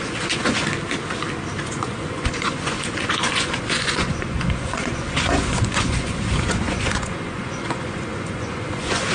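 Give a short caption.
A kitten pawing and biting at a torn paperboard tissue box: irregular crinkling, scraping and papery rustles, with a few sharper crackles scattered throughout.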